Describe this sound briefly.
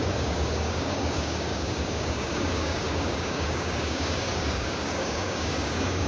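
Steady din of a truck assembly plant floor: an even rumble and hiss with no single distinct event.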